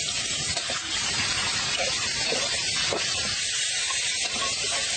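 Chopped onion frying in hot oil in an iron wok over a wood fire: a steady sizzling hiss, with garlic paste added and stirred in with a metal spatula near the end.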